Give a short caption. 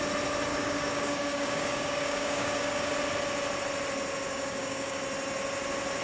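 Electric motor and propeller of a HobbyZone Firebird Stratos RC plane, heard from a camera mounted on the plane: a steady whine at one pitch over a hiss.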